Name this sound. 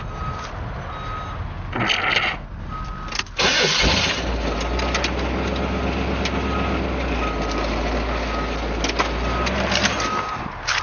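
backup alarm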